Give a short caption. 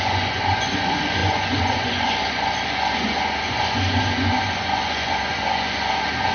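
Potter's wheel running with a steady mechanical hum while wet clay is shaped on it.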